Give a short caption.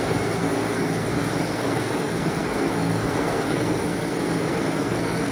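Rescue helicopter hovering overhead, its rotor and turbine running loud and steady without a break.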